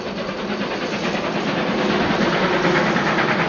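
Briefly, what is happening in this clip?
Recorded steam locomotive sound: a steady running noise with the steam whistle.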